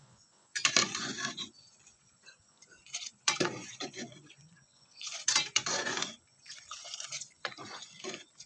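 A metal slotted spoon clattering against a cooking pot as fresh noodles are stirred and lifted in hot liquid, with splashing, in four short bursts about two seconds apart.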